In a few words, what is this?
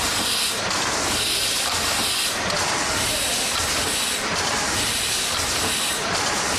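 steam engine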